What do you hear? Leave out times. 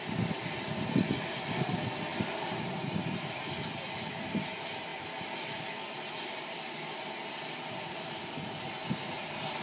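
Steam hissing steadily from the standing Bulleid Battle of Britain class locomotive.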